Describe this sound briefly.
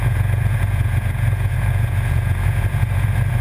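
Motorcycle cruising at a steady speed: a loud, steady low rumble of engine, tyres and wind on a camera mounted by the front fender.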